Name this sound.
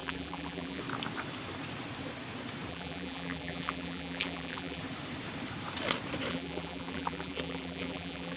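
insect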